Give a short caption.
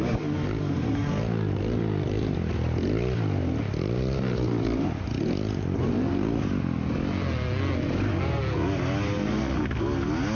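Dirt bike engine heard from onboard, its revs rising and falling constantly with the throttle over rough, muddy ground.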